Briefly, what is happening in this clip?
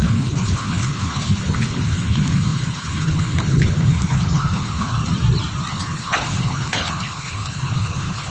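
Steady rain falling, an even hiss with a low rumble underneath.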